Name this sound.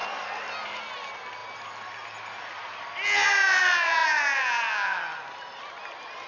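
car crash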